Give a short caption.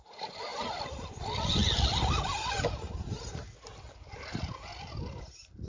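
Electric RC rock crawlers driving in stop-start bursts over loose rock, their motors and gears whirring, with tyres and chassis scraping and knocking on the stones.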